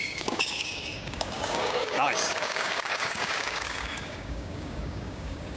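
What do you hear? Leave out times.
Tennis balls struck by rackets and bouncing on a hard court during rallies, a string of sharp knocks, with short high squeaks of shoes on the court.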